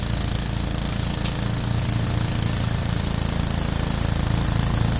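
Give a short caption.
Ransomes 36-inch walk-behind mower's petrol engine running under load as it cuts and side-discharges dense, matted grass. It grows louder as the mower comes close.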